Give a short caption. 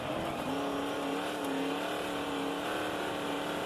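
Onboard sound of a dirt modified race car's V8 engine at racing speed.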